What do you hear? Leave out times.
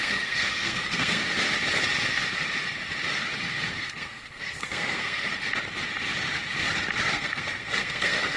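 Wind rushing over an action camera's microphone as a bicycle rolls downhill, with a steady hum and rumble from the riding running throughout.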